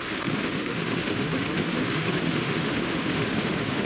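Heavy rain falling on a lorry cab's roof and windscreen, heard from inside the cab as a steady hiss.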